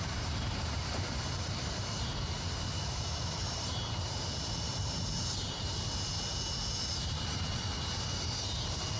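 Steady low outdoor rumble at an even level, with a continuous high-pitched insect drone over it.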